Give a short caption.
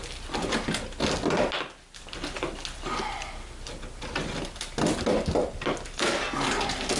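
Hand tool prying and scraping old painted canvas and trim off a wooden canoe hull: irregular clicks, taps and scrapes.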